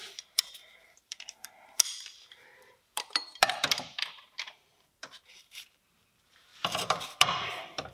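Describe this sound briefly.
Breaker bar and socket clanking and scraping against metal while being fitted onto a very tight 13 mm belt-tensioner bolt and worked on. Sharp clicks and clanks come at intervals, with bursts of rattling between them.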